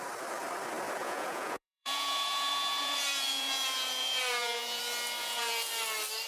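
Surf washing in as a wave breaks, cut off abruptly about one and a half seconds in. Then a louder steady motor whine whose pitch sinks slowly and climbs back near the end.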